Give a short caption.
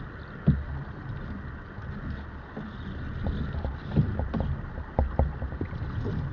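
Water sloshing and lapping against a kayak hull on a choppy bay, with wind noise on the microphone. A few sudden louder thumps come through.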